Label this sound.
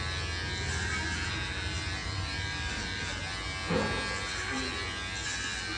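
hair clippers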